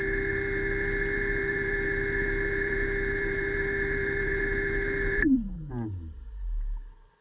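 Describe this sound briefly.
Underwater scooter (DPV) electric motor and propeller whining steadily underwater.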